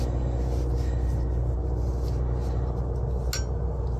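Light clicks of metal strut parts being handled as a spring isolator goes back onto a strut, with one sharper clink about three and a half seconds in, over a steady low background hum.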